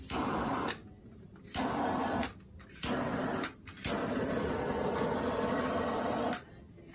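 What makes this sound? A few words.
butane torch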